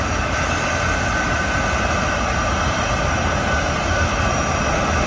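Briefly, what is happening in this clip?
Four turbofan jet engines of a U.S. Air Force C-17 Globemaster III running at taxi power: a steady high whine over a broad rushing hiss, growing louder as the aircraft taxis closer.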